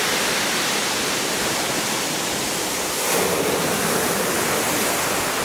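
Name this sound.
sea waves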